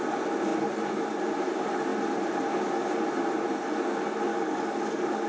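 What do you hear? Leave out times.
Haas SL30 Big Bore CNC turning center running a program: a steady machine hum with a few held whining tones, even in level and pitch throughout.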